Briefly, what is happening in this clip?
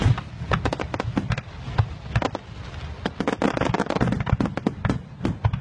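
Fireworks going off: many sharp bangs in fast, irregular succession.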